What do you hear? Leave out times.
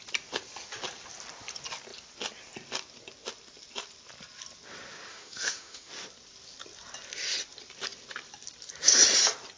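Close-miked eating: a person slurping spicy cold noodles and chewing.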